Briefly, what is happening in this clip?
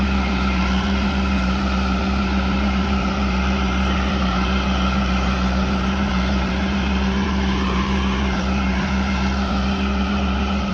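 Fiat 640 DT tractor's diesel engine running steadily under load while pulling a reversible plough through the soil.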